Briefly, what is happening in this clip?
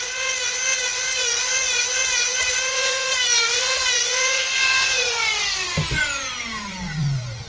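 Dremel rotary tool with a small disc, its high-pitched whine wavering up and down in pitch as the disc bites into and lifts off the wood of a carved dummy head.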